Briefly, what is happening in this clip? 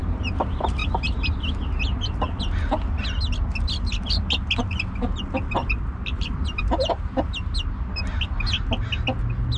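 A hen and her chicks clucking and peeping over a pile of mealworms and feed crumbles, with many short high peeps and scattered sharp pecking taps.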